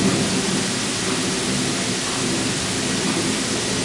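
Low-level steady hiss with a low hum of room noise; no distinct sound events.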